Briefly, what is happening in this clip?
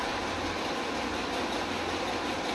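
Steady background noise, a low hum under an even hiss.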